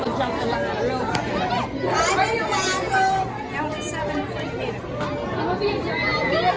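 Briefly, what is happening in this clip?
Indistinct chatter of many voices talking over one another in a large indoor hall.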